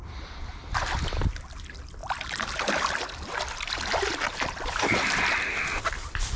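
A hooked fish thrashing and splashing at the water's surface close to the bank, in irregular bursts from about half a second in.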